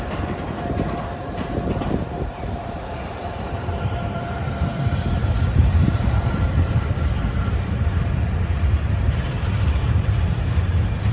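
A train running on the rails, a steady low rumble that grows louder about four and a half seconds in, with a faint steady whine above it.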